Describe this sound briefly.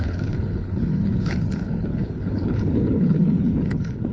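Steady rumble of wind on the microphone and tyre noise from a bicycle rolling along an asphalt path, with scattered small clicks.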